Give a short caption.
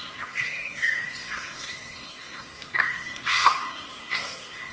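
Birds chirping and calling in short scattered bursts over a faint steady background hiss.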